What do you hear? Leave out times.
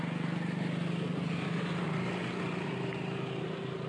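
Steady drone of a motor vehicle's engine over wind and road noise.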